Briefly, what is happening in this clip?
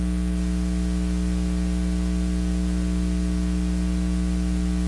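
Steady low electrical hum with several fixed tones, mains hum on a silent film's soundless track, with faint hiss.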